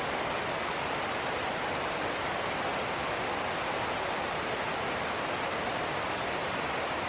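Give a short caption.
River water rushing over rocks and a small ledge cascade into shallow rapids, a steady, even rush of white water.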